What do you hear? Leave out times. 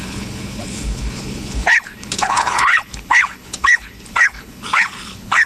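Miniature pinscher barking in volleys of short, sharp barks.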